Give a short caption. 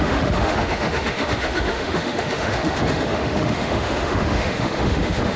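Norfolk Southern intermodal freight cars rolling past: a continuous rumble of steel wheels on rail with repeated clicking as the wheels cross rail joints.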